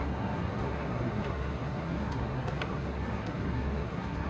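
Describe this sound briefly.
Engine running steadily: a low, evenly pulsing drone with a faint steady whine above it and a few light ticks.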